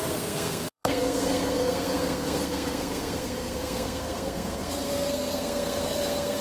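Vaporetto engine running with a steady hum and low rumble, its pitch rising slowly and falling back near the end as the throttle changes while manoeuvring. The sound cuts out for an instant about half a second in.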